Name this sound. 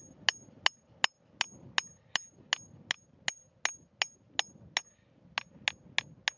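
hammer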